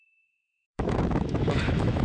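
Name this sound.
ding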